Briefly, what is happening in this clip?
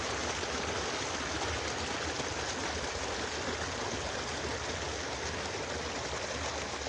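Small, shallow mountain stream flowing steadily over stones: a continuous rush of water.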